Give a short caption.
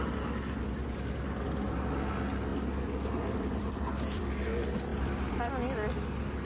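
Inside a car cabin.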